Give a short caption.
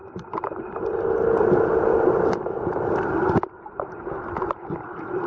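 Muffled underwater sound picked up by a camera in its housing: a steady drone like distant boat engines carrying through the water, with irregular knocks and water movement. It drops out briefly at a few cuts.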